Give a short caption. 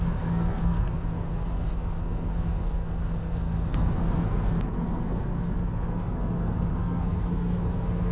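Ford Sierra XR4x4 heard from inside the cabin while cruising at about 70 mph, the engine at around 2,500 rpm: a steady engine drone with road noise.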